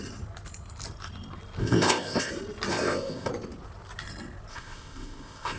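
Denim jeans and plastic packaging being handled: scattered rustling with small clicks and taps, over a steady low hum.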